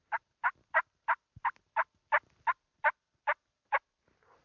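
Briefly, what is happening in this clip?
Turkey yelping.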